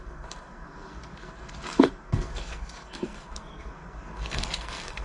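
Small bagged fishing spinners being handled and pulled out of a cardboard box, light rustling with a single sharp knock about two seconds in.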